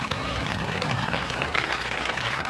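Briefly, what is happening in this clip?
Steady rain falling, with fine drops pattering on clear plastic umbrellas.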